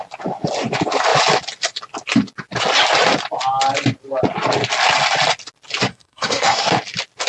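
A sealed trading-card hobby box being torn open by hand: its plastic wrap crinkles and the cardboard tears in a run of quick, uneven bursts.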